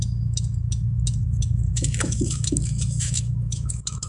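Steady low rumble of a car driving, heard inside the cabin, with scattered clicks and rubbing from the phone being handled against the windshield and dashboard.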